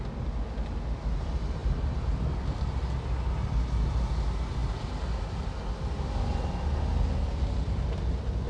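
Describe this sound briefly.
A car driving on a rain-wet street, heard from inside the cabin: a steady low rumble of engine and road noise.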